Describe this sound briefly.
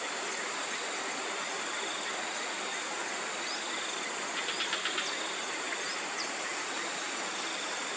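Rainforest insect chorus: a steady high-pitched drone over a steady hiss.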